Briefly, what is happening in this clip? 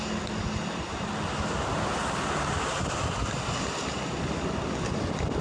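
Road traffic hissing on rain-wet streets.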